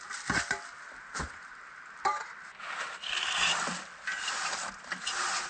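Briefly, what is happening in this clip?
Straw broom sweeping wooden planks.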